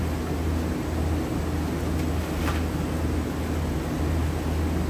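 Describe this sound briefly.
Steady low mechanical hum of workshop machinery.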